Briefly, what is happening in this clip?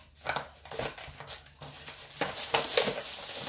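Plastic cling film being pulled and peeled off clear plastic meat trays, crinkling and crackling in irregular spells with a few short pauses.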